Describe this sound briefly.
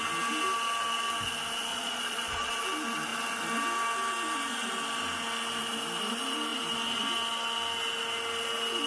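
Inventables CNC router running.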